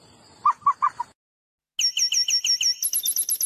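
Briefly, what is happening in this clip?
A run of different animal calls cut one after another. It opens with a wild pig's calls, goes through several other calls (a loud low call, short mid-pitched calls, high-pitched calls, a rhythmic series) and ends with a few short, rising tree-frog croaks.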